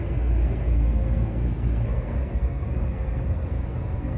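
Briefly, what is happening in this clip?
Steady low rumble of outdoor background noise with a constant mid-pitched hum running under it. The rumble swells and dips unevenly.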